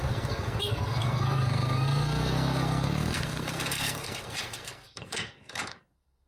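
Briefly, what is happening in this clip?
Busy street traffic ambience, motorbike and scooter engines passing.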